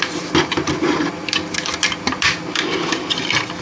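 Hard plastic parts of a G-Creations Shuraking SRK-01 Thundertronus transforming robot figure clicking and rattling as they are handled and pressed together, with one sharper snap about two and a half seconds in.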